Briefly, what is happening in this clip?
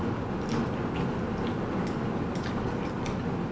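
Close eating sounds: chewing a mouthful of banh xeo, a fried rice-flour crepe, with scattered small sharp clicks as chopsticks pick food from a ceramic bowl.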